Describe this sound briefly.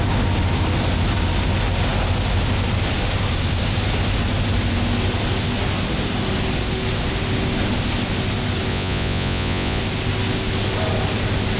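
Automatic tunnel car wash at work on a van: a steady hiss of water spray and spinning brushes, with a faint machine hum underneath.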